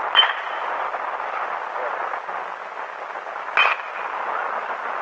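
Metal baseball bat hitting a pitched ball twice, about three and a half seconds apart: each a sharp ping with a short ring.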